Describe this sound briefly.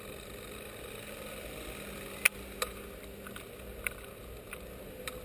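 Steady rumble of a bicycle riding along a city road, heard through a GoPro mounted on the bike: wind on the microphone and road noise.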